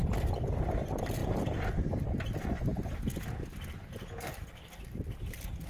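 Wind rumbling on the microphone of a moving pedal bicycle on a concrete road, with scattered clicks and rattles from the bike. The rumble eases about halfway through.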